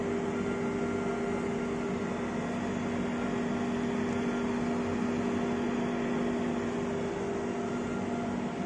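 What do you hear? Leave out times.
Steady hum and fan whir of a powered-on CNC plasma cutting machine and its Huayuan LGK 200A air plasma power source, standing by without cutting; several fixed tones sit over an even rushing noise.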